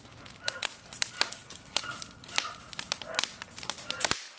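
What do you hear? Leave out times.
Wood fire crackling in a metal mesh fire pit.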